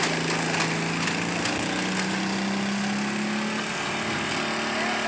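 Riding lawn mower engines running hard under load as two mowers chained together pull against each other. The engine note steps up a little about one and a half seconds in.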